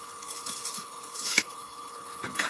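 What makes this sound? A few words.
frying pan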